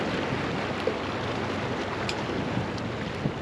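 Steady wind noise on the microphone and water sloshing in the shallows, with a boat's outboard motor running at low speed as the boat moves slowly past.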